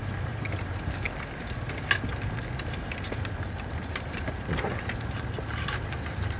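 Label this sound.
horse harness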